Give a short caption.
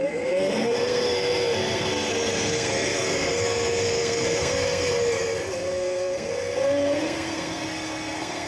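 Electric drive motor of a converted lawn tractor running and spinning its belt pulley, with a whine that rises and falls in pitch as the speed changes.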